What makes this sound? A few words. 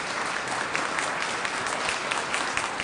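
audience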